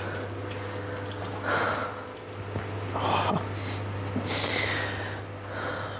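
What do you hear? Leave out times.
A man breathing out heavily in four slow sighs, over a steady low hum.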